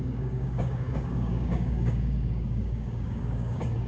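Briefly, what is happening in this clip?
CrossCountry Voyager diesel multiple unit going past close by: the low drone of its underfloor diesel engines and a run of sharp wheel clicks over the rail joints.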